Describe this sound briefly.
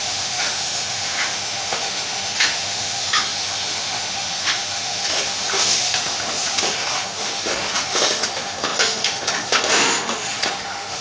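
Curry sauce sizzling and bubbling in a metal frying pan on a gas hob, with a metal spoon clinking and scraping against the pan as it is stirred.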